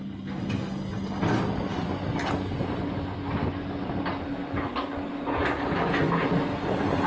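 Caterpillar hydraulic excavator's diesel engine running steadily, with rocks clattering and knocking against the steel bucket as it scrapes through rubble. The knocking grows louder and busier toward the end, with one sharp knock near the end.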